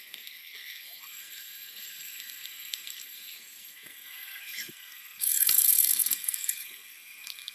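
Countertop blender motors running with a thin, high-pitched whine that rises about half a second in and then holds steady, while they grind peanuts into peanut butter. A loud hissing burst of noise, about a second and a half long, comes midway as the jars and tamper are handled.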